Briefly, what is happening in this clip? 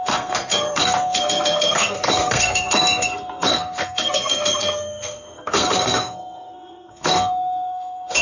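Bally Old Chicago electromechanical pinball machine in play: scoring chimes ringing over the clatter of score reels and relays and the thunks of flippers and bumpers.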